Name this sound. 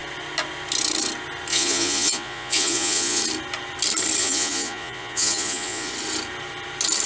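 wood lathe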